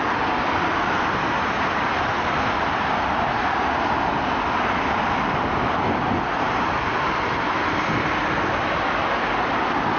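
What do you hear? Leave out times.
Airbus A320-214's CFM56-5B turbofan engines running at idle thrust as the airliner taxis and turns onto the runway: a steady, even rushing hum.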